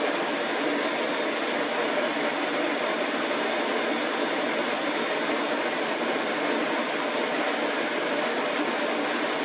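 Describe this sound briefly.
Steady, even hiss of noise that holds at one level with no changes.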